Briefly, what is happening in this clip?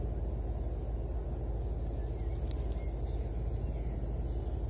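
Outdoor ambience.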